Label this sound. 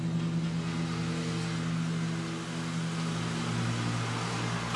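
car horn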